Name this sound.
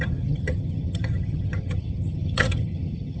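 hand tool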